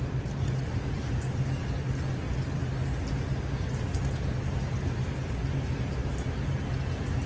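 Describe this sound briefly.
Steady low rumble of a diesel locomotive's engine running, with the train standing or approaching slowly at the crossing.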